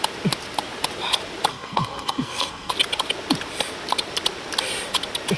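Salak (snake fruit) being peeled by hand: a run of sharp, irregular crackling clicks as the scaly skin cracks and tears away from the flesh.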